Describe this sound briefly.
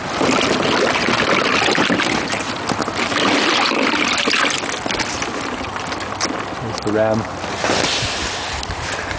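Water from a hose running into a plastic tub of broken ice.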